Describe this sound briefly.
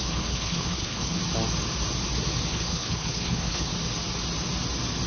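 Steady hiss of background air noise with a low hum underneath, unchanging throughout.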